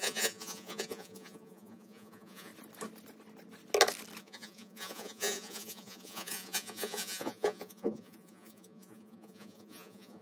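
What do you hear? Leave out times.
Irregular clicks and light knocks of carbon-fibre tubes and plastic frame clamps being handled, fitted together and set down on a wooden desk, in scattered clusters over a faint steady hum.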